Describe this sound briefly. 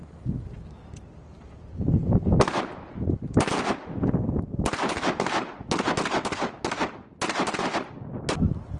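Beretta M9 9 mm pistol fired at a range.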